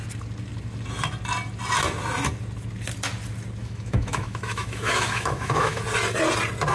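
Metal spatula knocking a few times against an aluminum pot, then scraping and stirring through thick gravy in the pot from about five seconds in, over a steady low hum.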